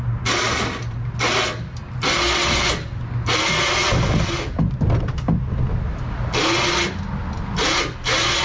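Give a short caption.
Electric winch hauling a paddle boat up on its strap, the motor whining in short repeated bursts over a steady low hum.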